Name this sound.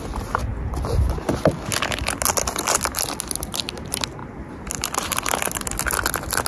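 snack wrapper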